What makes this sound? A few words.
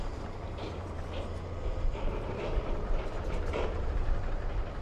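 excavator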